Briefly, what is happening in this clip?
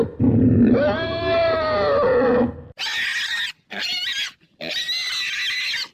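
Pigs squealing.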